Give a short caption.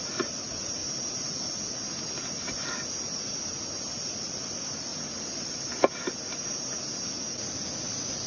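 Steady, high-pitched drone of insects.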